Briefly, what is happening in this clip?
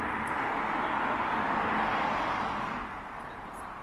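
City street traffic.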